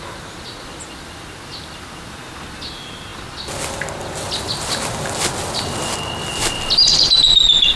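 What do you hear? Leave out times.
Woodland ambience: scattered short bird chirps and calls over a faint background hiss.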